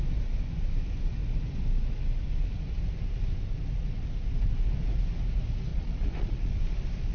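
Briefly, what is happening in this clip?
Steady, loud low rumble of a car driving on a wet highway in heavy rain, heard from inside the cabin: tyre and road noise mixed with rain on the car.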